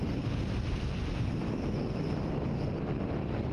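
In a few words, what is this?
wind noise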